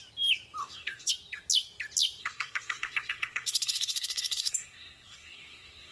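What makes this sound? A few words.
nightingale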